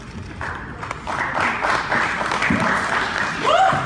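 A group of people clapping, starting about half a second in and building to full applause. A voice rises over it near the end.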